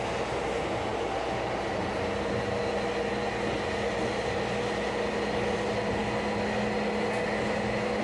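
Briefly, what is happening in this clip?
Running noise inside a Tokyo Metro Tozai Line 07 series subway car (car 7, fitted with a Mitsubishi PMSM-type VVVF drive) travelling through the tunnel between stations.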